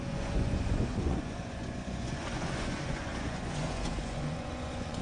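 Jeep engine running steadily at low revs while rock crawling, with a couple of low thumps about a second in and wind on the microphone.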